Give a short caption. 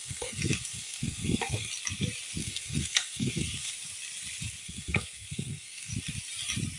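Pork pieces sizzling in oil in a nonstick frying pan, with frequent scrapes and knocks of a spatula stirring them against the pan.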